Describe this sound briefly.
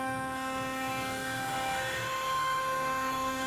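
CNC machining centre's router spindle running at high speed with a steady multi-tone whine while machining a laminated MDF blank.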